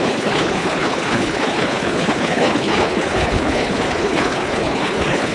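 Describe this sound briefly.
Steady rushing of moving water, with a few brief low buffets of wind on the microphone.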